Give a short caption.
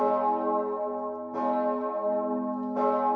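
The single large swinging church bell Mauritius, cast by Perner of Passau in 2003, about 4.8 tonnes and tuned to A-flat, tolling alone for the Sterbestundenläuten, the death-hour tolling.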